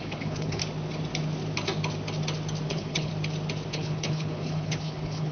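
A ratcheting wrench clicking in quick runs, several clicks a second, as it turns a nut on the lever's pivot bracket, over a steady low hum.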